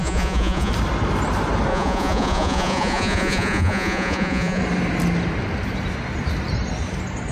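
Road traffic passing: a motor vehicle's deep engine rumble and tyre hiss, swelling to its loudest around the middle and then fading.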